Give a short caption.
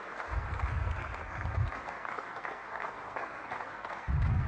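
Audience applauding steadily as a continuous patter of many hands clapping.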